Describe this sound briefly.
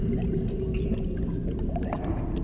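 Eerie horror-film sound-design drone: a low rumble under a held tone.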